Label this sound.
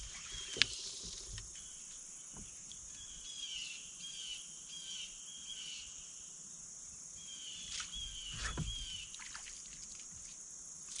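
kayak paddle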